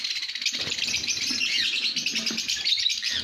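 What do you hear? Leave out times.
A flock of caged lovebirds chattering and chirping all together.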